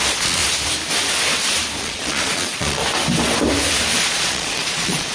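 Backpack rain cover rustling as it is pulled off the pack and bunched up by hand, with a louder bump from handling the pack about three seconds in.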